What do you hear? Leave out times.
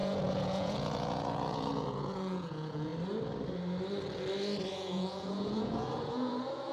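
Four-rotor rotary engine of a turbocharged Mazda RX-7 race car revving and running hard.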